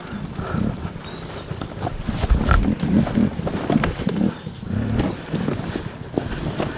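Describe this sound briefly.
Enduro dirt bike engine running at low revs in an uneven, lumpy rhythm, with knocks and rattles from the bike as it goes over the rutted trail.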